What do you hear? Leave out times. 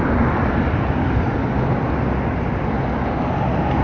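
Street traffic: a car driving past.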